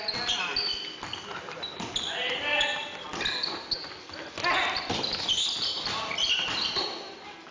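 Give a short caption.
Basketballs bouncing and players' feet on a wooden gym floor, echoing in a large hall.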